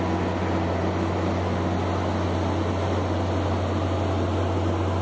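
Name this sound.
tow tractor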